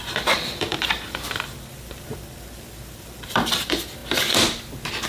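Printed cards and papers being handled and put down: light rustling and a few soft clicks in two short spells, the loudest just past the middle of the second spell.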